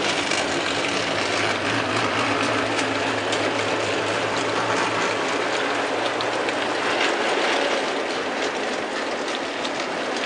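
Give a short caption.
A model freight train rolling over the track.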